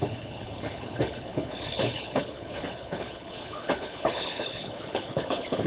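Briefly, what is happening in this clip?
Passenger train carriage running along the track, its wheels clacking and knocking over the rail joints in an uneven clatter, with a brief high squeal from the wheels in places.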